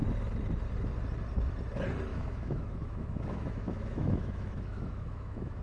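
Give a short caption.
Motorcycle engine, the riders' Honda Africa Twin, running steadily at low speed, with a handful of short knocks and bumps over it.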